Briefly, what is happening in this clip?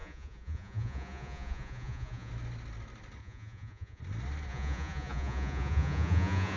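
Car engine of an SUV stuck in mud revving hard under load as it is pulled out on a tow strap.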